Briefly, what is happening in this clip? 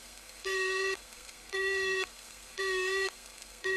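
Telephone busy tone from a handset after the other end has hung up.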